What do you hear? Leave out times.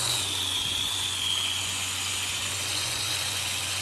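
A power tool's spinning wire wheel scrubbing rust and grime off an old steel exhaust muffler.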